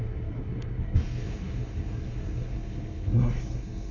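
Inside a MAN DL 09 double-decker bus while it drives: a steady low drone of engine, drivetrain and road noise with a faint steady whine. A hiss rises about a second in, with a short knock at the same moment, and a louder jolt near the end.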